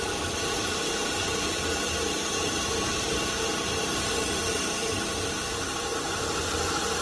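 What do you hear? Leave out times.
Bandsaw running steadily and cutting through a thick wooden block: an even machine noise with a constant hum, swelling slightly as the blade works through the wood.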